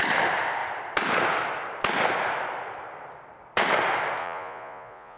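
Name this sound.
gunshot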